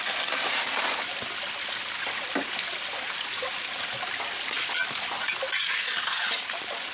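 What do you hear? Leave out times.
Steel bricklayer's trowel scraping and spreading wet cement mortar on clay bricks, with sharp taps and clinks as bricks are set in place.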